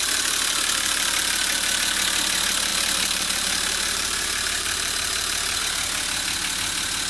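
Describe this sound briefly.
Nissan Civilian bus's TD42 4.2-litre straight-six diesel engine idling steadily, heard through the open engine cover between the front seats.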